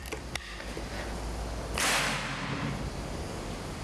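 A few light clicks of the bolt being worked on a Moser PCP air rifle, then about halfway through a single loud, sharp report as it fires a pellet, fading within half a second.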